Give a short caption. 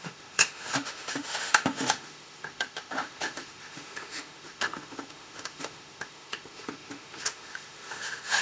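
A small screwdriver prying and scraping at the glued plastic hull of a model kit: irregular clicks, scrapes and small plastic snaps as the stuck parts resist.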